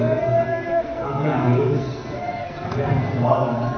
Esquina do beco da morte com a feira, Cachoeira - BA, Brasil - Duas Igrejas Evangélicas - two evangelical chuches
Numa esquina de Cachoeira às 18h ouve-se duas igrejas evangélicas, um pastor prega, a outra canta.
Two evangelical churches singing and praying.